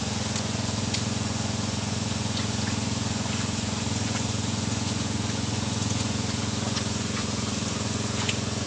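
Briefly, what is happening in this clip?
Small engine running steadily at a constant speed, an even low hum that does not change.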